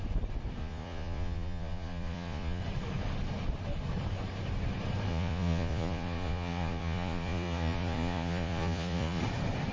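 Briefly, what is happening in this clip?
Passenger express train running at speed, heard from on board at an open window: a steady running noise of the wheels on the rails.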